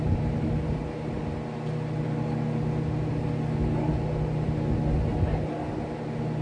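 A vehicle engine running at a steady idle, an even hum that holds the same pitch throughout.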